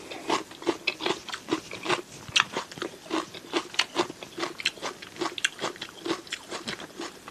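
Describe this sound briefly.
A person eating close to the microphone: chewing a meal of rice and beef tongue in torch-ginger (kecombrang) sambal, with a steady run of crunches and mouth clicks.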